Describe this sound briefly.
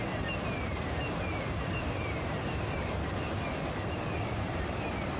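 Fast-flowing floodwater rushing through a street, a steady roar of water.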